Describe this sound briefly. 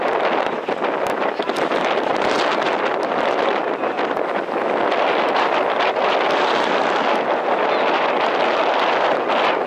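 Wind rushing over the camera microphone, a steady noise, with faint shouted voices mixed in.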